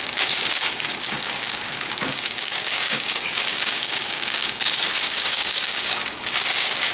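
Clear plastic bag crinkling and rustling continuously as it is squeezed and shaken to empty cornbread mix into a bowl.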